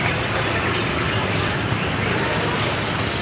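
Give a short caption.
Busy street-market ambience: a steady din of traffic and motorbikes with background voices, and a bird giving a few short, high chirps.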